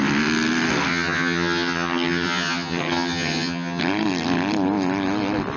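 Motocross bike engines revving, their pitch rising and falling again and again as riders work the throttle through the corners and over the jumps.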